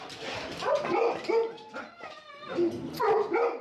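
A pet dog vocalizing: a run of several short barks and whines, each call bending in pitch.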